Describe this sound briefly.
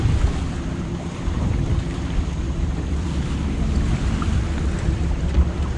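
Wind buffeting the microphone with water lapping against a boat hull, over a faint steady hum.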